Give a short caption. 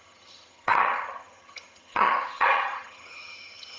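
Metal kitchen tongs knocking against a ceramic bowl and plate while serving meatballs: a few sharp clacks.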